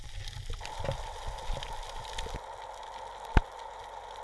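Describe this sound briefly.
Underwater crackling and hiss.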